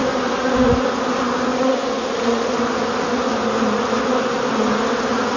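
Honeybees buzzing steadily at a hive entrance, a dense, even hum of many wings.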